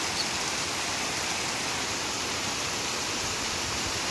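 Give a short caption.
Heavy rain pouring down onto the street and pavement.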